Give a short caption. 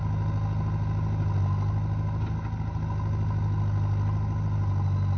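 Diesel engines of a JCB backhoe loader and tractors running steadily while the backhoe digs soil and loads a tractor trolley.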